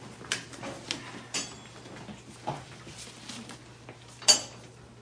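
Handling noises from a hospital bed and a birthing-simulator manikin: a few scattered knocks and clatters over a low hum, the sharpest one near the end.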